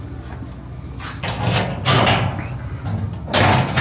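Steel lateral file cabinet being unlocked with its key and a drawer worked: about four short metal rattling, sliding sounds, the loudest about two seconds in.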